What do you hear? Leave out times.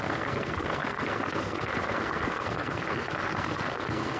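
A 75-horsepower speedboat engine running steadily at cruising speed, mixed with the rush of the wake and wind on the microphone.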